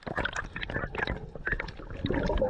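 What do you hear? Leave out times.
Water gurgling and sloshing while snorkelling.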